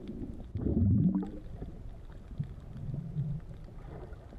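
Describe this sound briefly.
Underwater sound of a coral reef heard through an action camera.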